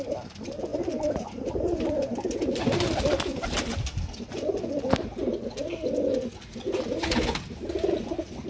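Domestic pigeons cooing continuously, several birds' rolling coos overlapping. A few short sharp clicks come through here and there.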